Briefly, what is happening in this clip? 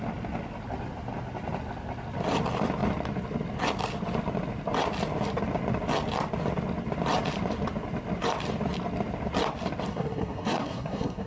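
Kitchen knife slicing vegetables on a plastic cutting board.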